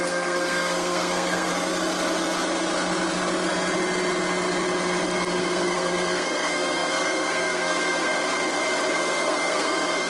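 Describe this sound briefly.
Electric meat grinder's motor running steadily under load as meat is pushed through its fine 2 mm plate, a constant hum.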